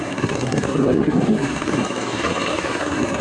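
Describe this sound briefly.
A small engine running steadily, a fast even chugging.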